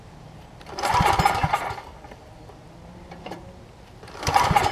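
Two pulls on the recoil starter of a Coleman generator's Briggs & Stratton Vanguard engine, each about a second of rope rasp with a few heavy compression thumps as the engine turns over. It does not catch on either pull.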